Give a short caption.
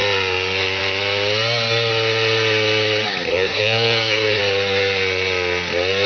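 STIHL 070 two-stroke chainsaw running at full throttle as it cuts through the trunk of a standing acacia tree.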